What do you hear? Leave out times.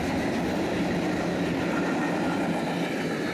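Freight train passing.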